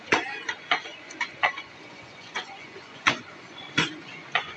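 Passenger coaches of an express train rolling past, their wheels clacking over the rail joints in sharp, irregular knocks, about two a second.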